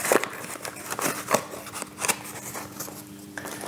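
Incense packaging being handled: a run of short taps, clicks and rustles, busiest in the first half. A faint steady hum runs underneath from about a second in.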